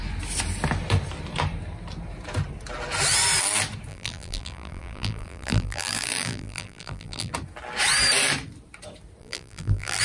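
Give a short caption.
Small clicks of parts being handled.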